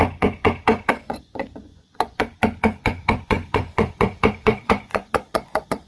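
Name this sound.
mallet and chisel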